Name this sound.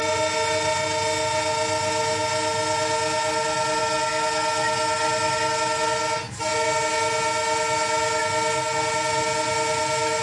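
train horn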